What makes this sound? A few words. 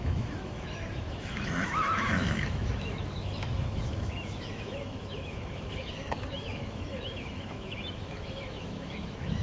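horse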